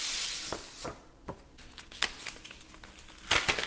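Paper envelope rustling and crinkling as it is handled and the card inside is drawn out: a longer sliding rustle at first, then small scattered crackles of paper.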